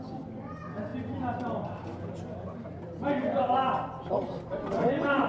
Lodève, France - y en a marre du jazz